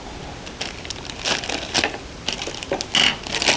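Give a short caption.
Plastic packaging bags crinkling in short bursts as a bagged power supply and cable are handled, with a few sharp hard-plastic knocks.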